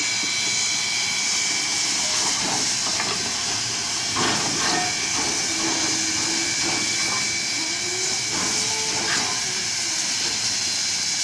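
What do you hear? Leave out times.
Steam locomotive No. 18 standing with steam hissing steadily, with scattered clicks.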